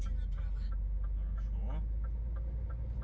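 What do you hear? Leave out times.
Scania S500 truck driving.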